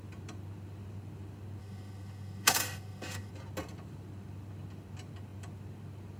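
Small metallic clinks from VEX steel parts, screws and hex nuts being handled while a plate is fastened to the framework: one sharp clink about two and a half seconds in, then a few lighter clicks and faint ticks.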